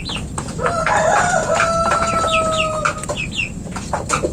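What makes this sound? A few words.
rooster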